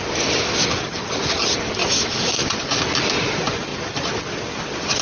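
Thick cardboard pages of a board book being turned by hand: faint rubbing with light clicks, and a few sharper taps near the end.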